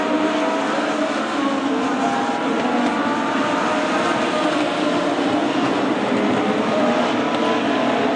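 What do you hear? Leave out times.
A pack of Legends race cars, each with a Yamaha motorcycle engine, racing around a dirt oval. Many engines run hard at once, their pitches rising and falling as the cars speed up and slow down.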